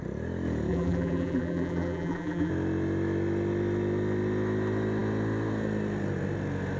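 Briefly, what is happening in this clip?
Motorcycle engine running on the move, its revs climbing and falling back several times with the throttle.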